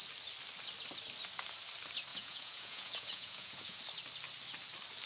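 A dense mass of farmed crickets chirping in a crowded rearing pen: one steady, continuous high-pitched trill, with faint scattered ticks over it.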